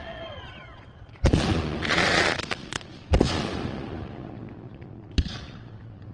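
Aerial fireworks going off. A sharp bang comes about one and a half seconds in, followed by about a second of crackling. Another bang comes about three and a half seconds in, a smaller pop near five and a half seconds, and another bang near the end.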